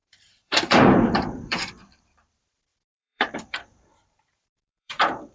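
A loud bang with a ringing decay about half a second in, followed by a few lighter knocks.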